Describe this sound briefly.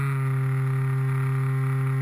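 Small electric motor and propeller of a radio-controlled model plane running at steady throttle in flight, heard close up from the plane itself.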